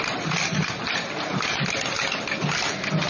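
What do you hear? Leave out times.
Parade percussion.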